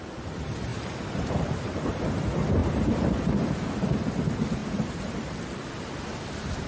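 Thunder rumbling over steady rain. The rumble swells about one and a half seconds in, is loudest around three to four seconds in, and dies away by about six seconds, leaving the rain.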